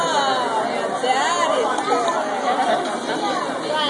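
Several people talking at once: indistinct, overlapping chatter with no words standing out.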